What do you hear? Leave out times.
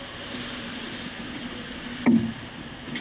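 Ice hockey play at the net.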